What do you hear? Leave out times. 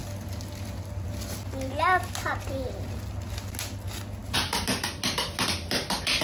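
Bubble wrap popping.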